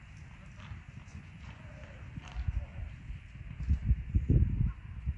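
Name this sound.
horse hooves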